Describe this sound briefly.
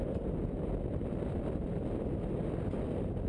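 Wind buffeting the body-worn camera's microphone high on a lattice tower, a steady low rumble.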